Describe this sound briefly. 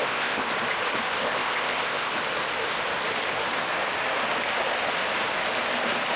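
Thunderstorm: rain falling steadily.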